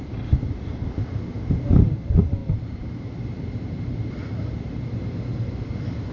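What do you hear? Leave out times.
Handling noise from a handheld camera.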